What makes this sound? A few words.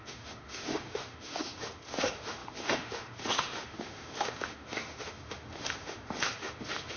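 slime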